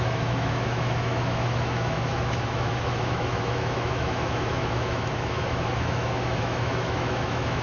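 Steady low hum with an even fan-like hiss: a machine or fan running.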